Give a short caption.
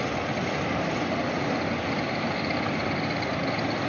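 Steady, dense mechanical rumble of factory machinery: large drum-type ball mills used for grinding ceramic material.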